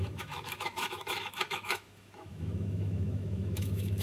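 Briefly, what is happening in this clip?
A knife sawing and scraping through crisp grilled sandwich toast onto a plastic cutting board, with crackly rasping in several bouts.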